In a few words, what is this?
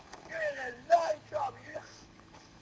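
human voice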